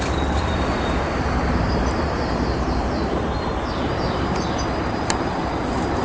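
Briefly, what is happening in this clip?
Caged canaries chirping and singing short, fast trills, set against a steady background hiss, with a few sharp clicks.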